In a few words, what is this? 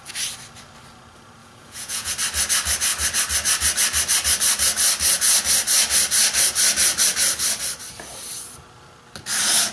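sandpaper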